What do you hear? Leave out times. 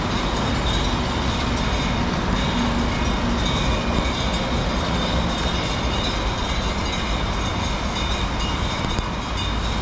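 Steady outdoor background noise with a strong low rumble, like traffic heard from the grounds.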